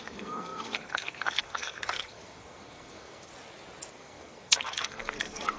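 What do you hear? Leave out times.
Cheetah chirping.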